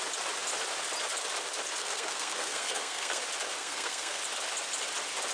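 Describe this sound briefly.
Heavy rain pouring down: a steady, dense hiss.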